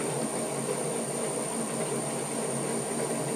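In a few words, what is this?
metal lathe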